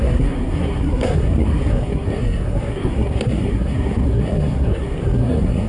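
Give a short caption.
Steady low wind rumble buffeting a helmet-mounted GoPro HD Hero's microphone while moving along a road, with a few faint ticks.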